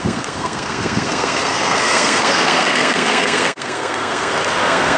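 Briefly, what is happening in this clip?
Road traffic moving through an intersection.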